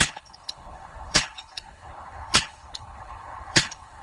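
Ruger 10/22 semi-automatic .22LR rifle with a Shilen barrel fired four times at a steady pace, about one shot every 1.2 seconds, with faint ticks between the shots.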